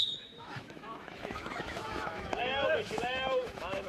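A short, shrill whistle-like blast at the race start, then spectators shouting and cheering in high voices as a pack of children sets off running, with scattered footfalls on grass.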